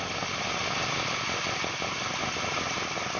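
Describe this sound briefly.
Aster BR 52 live-steam model locomotive running with its wheels spinning on a roller stand: a loud, steady hiss of steam over a mechanical running noise.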